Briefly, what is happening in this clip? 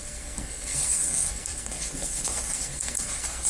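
Hand stitching leather: needle and thread pulled through the stitch holes, with soft rustling of the thread against the leather and small clicks of handling, plus a few sharper clicks.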